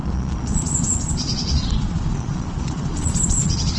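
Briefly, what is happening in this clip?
A small kindling fire of twigs, lit from a burning ball of duct tape, catching and crackling with scattered small clicks over a steady low rumble.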